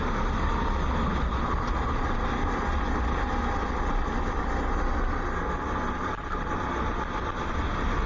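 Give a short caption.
Go-kart engine running at racing speed from an onboard camera, its pitch rising and falling gently, with heavy wind buffeting on the microphone.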